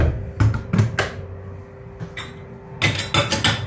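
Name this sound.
kettle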